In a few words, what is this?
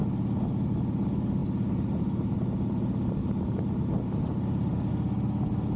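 motorcycle engine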